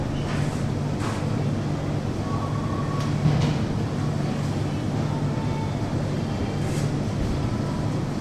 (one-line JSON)
{"title": "berlin, hermannplatz: warenhaus, tiefkühlabteilung - the city, the country & me: frozen-food department at karstadt department store", "date": "2008-06-15 00:08:00", "description": "the city, the country & me: june 2, 2008", "latitude": "52.49", "longitude": "13.42", "altitude": "43", "timezone": "Europe/Berlin"}